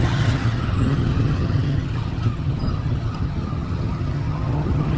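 Busy street traffic: motorbike and tuk-tuk engines running close by, with a steady low rumble.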